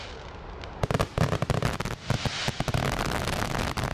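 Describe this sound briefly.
Aerial firework shells bursting in quick succession.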